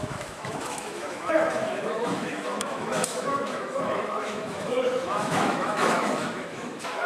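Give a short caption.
Men's voices calling and shouting, too indistinct to make out.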